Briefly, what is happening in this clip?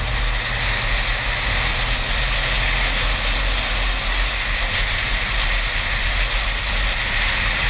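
A car driving steadily along a road: wind rushing and buffeting over a camera microphone mounted above the hood, with road and engine noise underneath.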